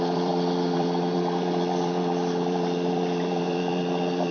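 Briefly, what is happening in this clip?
Motorboat engine running steadily at one unchanging pitch, slowly growing fainter as it moves away.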